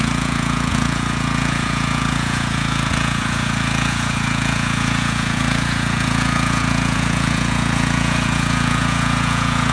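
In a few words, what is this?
small engine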